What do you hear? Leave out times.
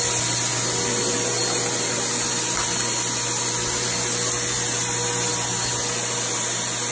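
Eureka Maxima vacuum cleaner running steadily, its floor tool on the wand being pushed and pulled over carpet.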